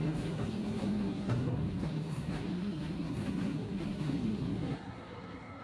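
Factory floor noise: a steady low machine hum with irregular clattering knocks as strapped bundles of corrugated board are pushed along a metal roller conveyor. About four and a half seconds in it cuts abruptly to a quieter, steady hum with a faint high whine.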